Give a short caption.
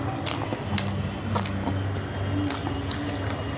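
Close-miked eating of chole bhature by hand: chewing and wet mouth sounds with a few sharp clicks and smacks, over a steady low hum.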